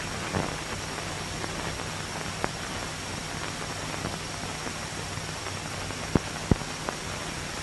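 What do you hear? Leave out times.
Steady hiss and low hum of a worn early-1930s optical film soundtrack, with a faint high whine and scattered sharp clicks and pops.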